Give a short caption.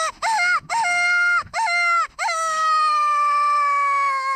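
Dingo-style howling, loud and close.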